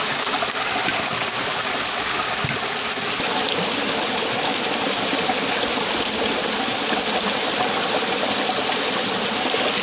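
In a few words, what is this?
waterfall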